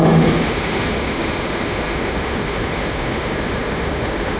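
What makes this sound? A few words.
frying oil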